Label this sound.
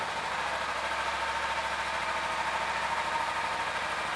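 motorcycle engine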